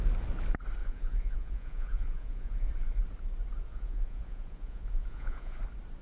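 Wind rumbling steadily on a hat-mounted camera's microphone, with one sharp click just under half a second in.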